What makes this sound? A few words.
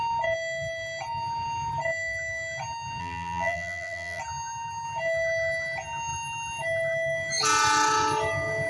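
warning alarm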